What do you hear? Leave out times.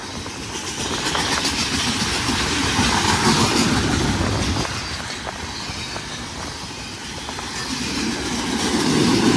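Loaded BNSF double-stack freight train passing close by at speed.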